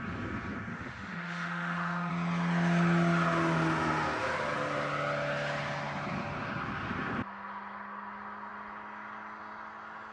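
SEAT Toledo driving past at speed. The engine and tyre noise build to their loudest about three seconds in, and the engine note drops as the car passes. The sound cuts off abruptly about seven seconds in, leaving a quieter, steady road hum.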